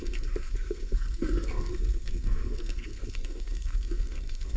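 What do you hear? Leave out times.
Underwater ambience heard through a submerged camera: a steady low rumble and muffled water noise, with a few sharp clicks.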